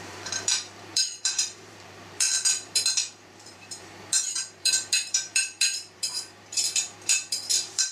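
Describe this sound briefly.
A metal utensil clinking and scraping against a ceramic mixing bowl and plates.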